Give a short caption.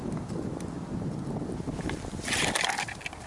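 Footsteps and the rustle of clothing and twigs as someone pushes through dry undergrowth, over a steady low rumble of wind and handling on a body-worn camera microphone.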